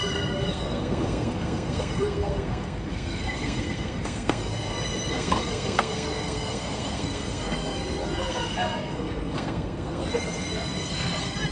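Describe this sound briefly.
Elevated subway train running on steel rails, with a steady low rumble and several high wheel-squeal tones that fade in and out.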